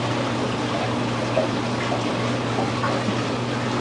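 Steady running-water noise from an aquarium system, with a low hum underneath.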